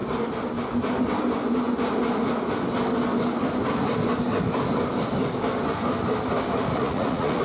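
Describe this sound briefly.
Steam locomotive working a train of coaches past, its exhaust beating in a fast steady rhythm while the coach wheels clatter over the rail joints.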